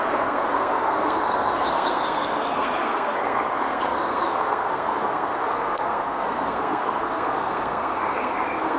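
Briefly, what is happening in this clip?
Outdoor ambience.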